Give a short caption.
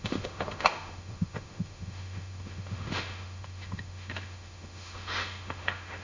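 Scattered light clicks and knocks of a saw chain and guide bar being handled and fitted back onto a chainsaw.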